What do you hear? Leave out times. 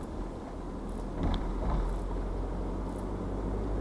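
Vehicle engine hum and road noise heard from inside the cab while driving at steady speed.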